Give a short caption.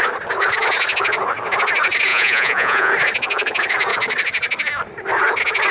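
Frogs croaking: a near-continuous run of rapid, rattling pulsed calls broken by short pauses.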